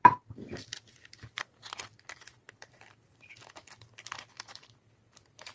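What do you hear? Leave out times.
Thin plastic sheet crinkling as a raw chicken kabab patty wrapped in it is pressed and handled.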